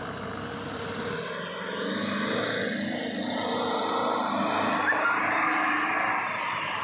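Maruti Suzuki Baleno hatchback's engine running under load as it drives through loose desert sand, growing louder about one and a half seconds in.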